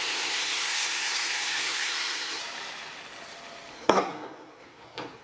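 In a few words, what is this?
frying pan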